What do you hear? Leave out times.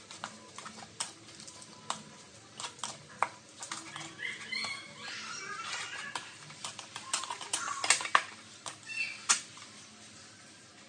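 Wooden spatula scraping and knocking against a metal wok while stir-frying noodles with mushrooms and greens, a steady run of sharp clicks and scrapes.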